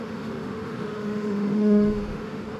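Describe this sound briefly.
Honeybee colony humming steadily inside a clear-walled hive.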